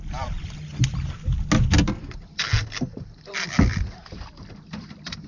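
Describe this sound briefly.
Knocks and bumps of handling on a fishing boat over a low steady rumble, while a muskie is fought on a bent rod and the landing net is picked up.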